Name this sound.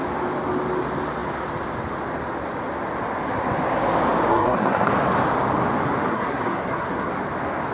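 ambulance siren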